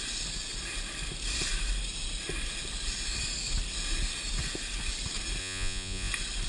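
Mountain bike riding over a bumpy dirt singletrack: a steady low rumble of wind and motion on the camera microphone, with frequent small rattles and knocks from the bike over the rough ground.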